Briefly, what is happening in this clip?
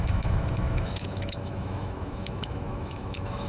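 Metal rigging hardware, carabiners and pulleys, clinking and clicking as they are clipped and set along a rigging rope. Irregular sharp clicks throughout.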